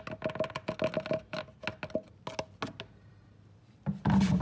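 Plastic oil funnel being worked out of the engine's oil filler neck: a quick run of light clicks and knocks, then quiet, then one louder thump about three and a half seconds in.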